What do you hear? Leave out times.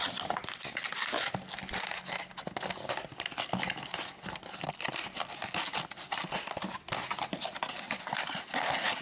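Hands handling and prying open a small cardboard blind box: rustling and scraping of the card with many sharp clicks and short tearing sounds.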